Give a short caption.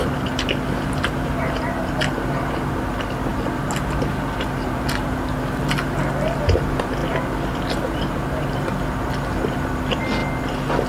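Close-miked eating sounds: a person chewing mouthfuls of rice and ground pork eaten by hand, with many short, sharp wet mouth clicks and smacks.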